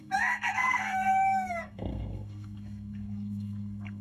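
A rooster crows once, about a second and a half long, ending on a falling note. A low steady hum runs underneath.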